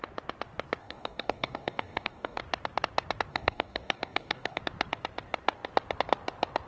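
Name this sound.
fireworks cake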